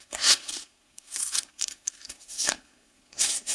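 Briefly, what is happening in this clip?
Sheets of a small paper memo pad being flipped and handled: a series of short paper rustles.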